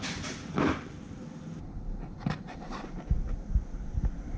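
Handling noise: a sharp click just under a second in, then a few light plastic ticks and several low thumps as a blister-carded enamel pin set is held up close.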